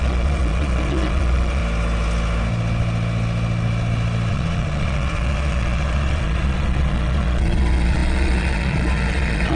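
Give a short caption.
Diesel engines of a Caterpillar 70B excavator and a Swaraj tractor running steadily.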